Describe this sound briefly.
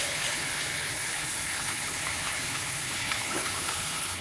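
Kitchen faucet running into a ceramic mixing bowl that holds a wooden butter mold, the water splashing as the bowl fills.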